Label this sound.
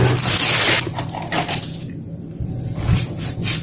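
baking paper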